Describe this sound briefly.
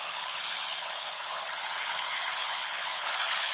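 Steady outdoor noise: an even hiss with a faint, steady low hum beneath it.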